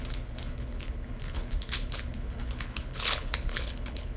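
A candy wrapper being crinkled and torn open by hand: a run of small crackles, with a louder crinkle about three seconds in.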